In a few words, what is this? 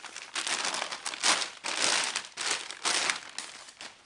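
plastic wrap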